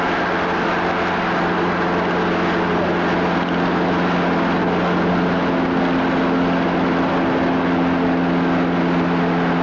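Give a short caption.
An engine running steadily and loudly, a constant mechanical drone whose pitch shifts slightly a few times.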